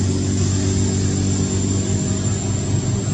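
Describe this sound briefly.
Motor vehicle engines running.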